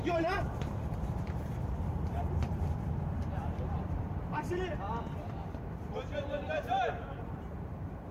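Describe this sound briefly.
Footballers shouting to each other across a floodlit artificial-turf pitch during play, over a low steady rumble.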